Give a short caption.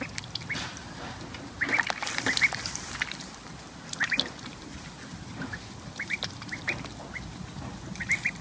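A young duck calling again and again in short, high calls while it dabbles its bill in the water for mealworms, with small splashes.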